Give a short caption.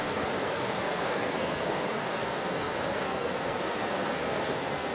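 River water rushing over rapids: a steady, even rush of flowing water.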